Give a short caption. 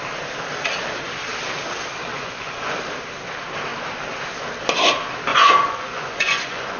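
Metal spatula stirring and scraping in a metal wok, stir-frying bamboo shoots with leafy greens, with irregular clicks and knocks against the pan over a steady sizzling hiss.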